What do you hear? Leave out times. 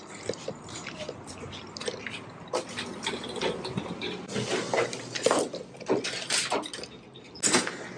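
Low rumble of road and engine noise inside a moving car.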